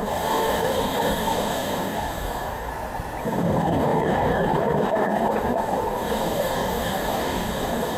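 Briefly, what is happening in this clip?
Scuba diver breathing through a regulator underwater.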